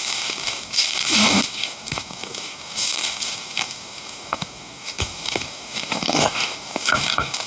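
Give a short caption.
Footsteps and scuffing on loose rock rubble, with stones clacking and scraping as large flat rocks are lifted and shifted by hand. Several sharp knocks of stone on stone stand out.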